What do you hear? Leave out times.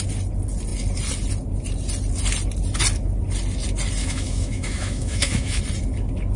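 Chewing crunchy crackers, with scattered crinkles, scrapes and clicks of plastic food packaging being handled, over a steady low hum.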